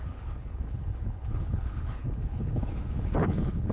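Strong wind buffeting the microphone in blowing snow: a steady low rumble, with a stronger gust a little over three seconds in.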